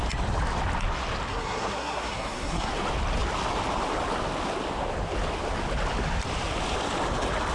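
Wind buffeting the microphone over the wash of waves, a steady rushing noise with heavy low rumble, broken by a few faint sharp clicks.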